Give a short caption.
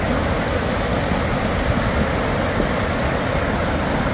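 Fast floodwater rushing over a road, a loud steady rush of water.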